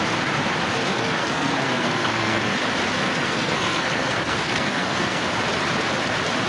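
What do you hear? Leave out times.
Rain falling steadily on muddy ground and puddles, an even, unbroken hiss.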